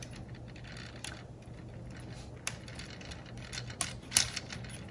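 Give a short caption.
Plastic LEGO Technic pieces clicking and rattling faintly as frames are handled and pressed onto the chassis.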